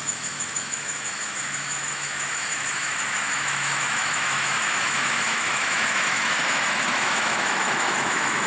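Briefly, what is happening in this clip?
A high-pitched insect chorus trilling steadily in a fast pulse.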